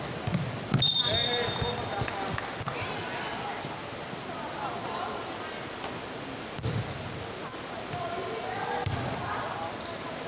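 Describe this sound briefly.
A basketball bouncing and being dribbled on an indoor court floor, with irregular low thumps throughout, short high sneaker squeaks, and players' voices echoing in the hall.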